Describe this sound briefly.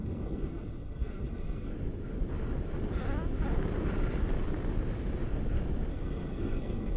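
Wind rushing over the microphone of a camera held out in flight under a tandem paraglider: a steady low rumble.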